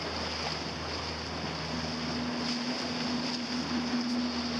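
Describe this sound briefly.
Motor of a rigid inflatable boat running steadily at speed, its drone under a rush of water spray along the hull and wind on the microphone.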